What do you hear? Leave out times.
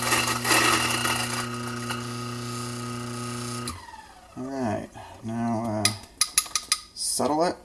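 Electric coffee burr grinder running steadily as it doses ground coffee into an espresso portafilter.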